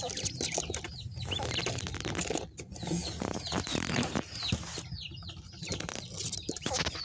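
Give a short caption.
Caged quail with scuffling and knocks as an enamel bowl is set down among them.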